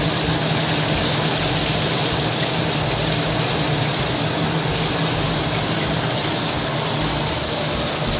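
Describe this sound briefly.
Overhead shower running steadily, its spray of water falling and splashing on the tiles.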